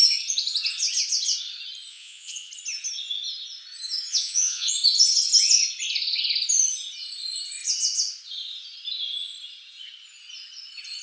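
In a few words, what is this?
songbirds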